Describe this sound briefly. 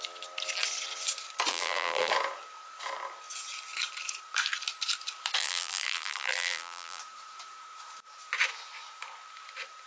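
Unboxing handling noises: paper rustling, scissors snipping packaging off a plastic smart cube, and scattered clicks and taps of plastic and cardboard.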